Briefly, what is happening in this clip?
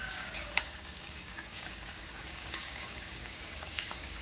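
Water boiling in an aluminium wok with bok choy in it, a steady low bubbling hiss.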